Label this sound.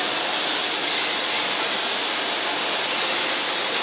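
factory machinery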